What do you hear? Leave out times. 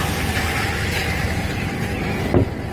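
Three quick, sharp knocks, as on a pickup truck's side window.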